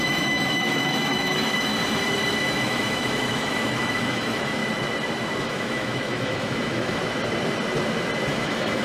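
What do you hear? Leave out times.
ÖBB class 4024 Talent electric multiple unit pulling out past on the adjacent track, its traction motors giving a steady high whine over wheel and running rumble.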